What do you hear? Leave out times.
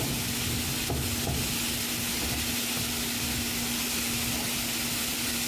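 Cauliflower rice sizzling steadily in a frying pan while a wooden spatula stirs it, with scattered light knocks of the spatula against the pan. A steady low hum runs underneath.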